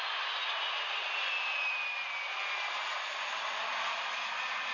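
Jet engines of a KC-135E Stratotanker and two F-16 fighters flying past in formation: a loud, steady rushing roar with a high engine whine that falls slowly in pitch over the first few seconds as they pass.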